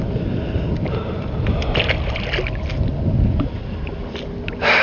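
Wind rumbling on the microphone and water against a small fishing boat's hull, with a few light clicks of gear being handled. Near the end comes a loud, short whoosh.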